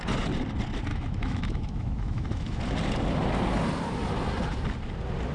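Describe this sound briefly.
Wind buffeting the microphone of a camera on a moving bicycle: a steady low rumbling rush with crackle.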